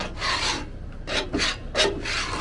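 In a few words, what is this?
griddle scraper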